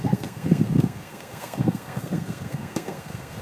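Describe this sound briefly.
Indistinct voices with a few short knocks.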